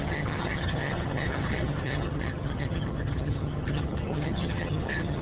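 Several dogs whimpering and panting, with short high whines coming quickly, about three a second, in the first second and a half and again from about five seconds in.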